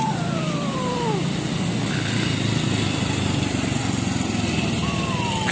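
Kitten mewing: two thin, falling mews overlap at the start and a shorter one comes near the end, over a steady low hum.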